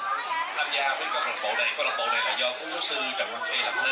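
A man speaking Vietnamese into a handheld microphone, with no other sound standing out.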